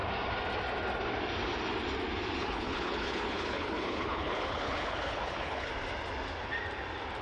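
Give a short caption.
Boeing 737-800 twin-jet landing, its engines giving a steady loud jet rumble and whine.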